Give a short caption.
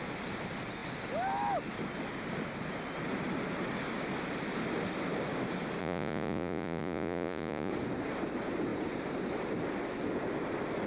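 Steady rushing wind noise on the microphone.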